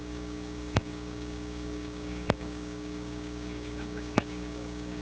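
Pulpit microphone and sound system giving a steady electrical hum, broken by three sharp pops a second and a half to two seconds apart as a hand handles the microphone.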